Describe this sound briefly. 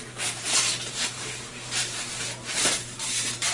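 Cardboard box and plastic wrapping being opened and handled.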